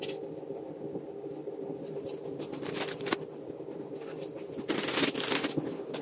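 Handling of a motorcycle helmet and its plastic parts: scattered rustles of plastic wrapping and light clicks, busiest about three seconds in and again near the end, with one sharper click. A steady low hum runs underneath.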